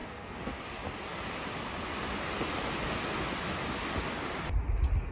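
Wind rushing steadily through the forest, a sound like surf. Near the end it gives way to a low rumble of wind buffeting the microphone.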